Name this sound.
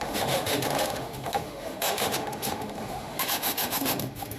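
hacksaw, drill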